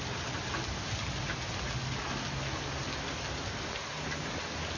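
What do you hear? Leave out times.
Heavy rain mixed with hail pouring down steadily, with scattered sharp ticks of stones striking.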